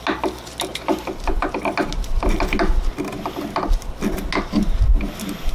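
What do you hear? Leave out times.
A stepper motor and its metal mounting plate being worked loose and lifted off the Y axis of a CNC mill by hand.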